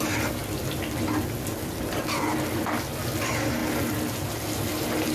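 A spatula stirring grated bottle gourd in milk in a non-stick pan: several soft, wet scraping strokes over a faint steady hiss from the hot pan.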